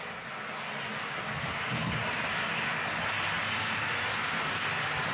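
HO-scale model train running along the track and getting steadily louder as it approaches: a steady low electric-motor hum under the running noise of the wheels on the rails, with one knock about two seconds in.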